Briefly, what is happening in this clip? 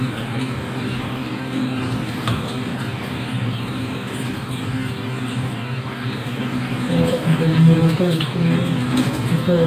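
Kitchen tap running steadily into a steel sink while raw squid are rinsed and cleaned by hand, over a steady low hum.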